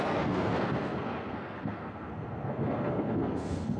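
Thunder from a close lightning strike: a sudden loud crack just after the start, then a rolling rumble with a few further peaks that slowly dies away.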